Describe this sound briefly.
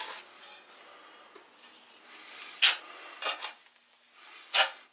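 Trowel scraping thinset mortar across the back of a porcelain tile.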